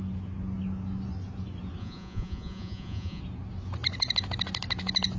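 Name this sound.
parrot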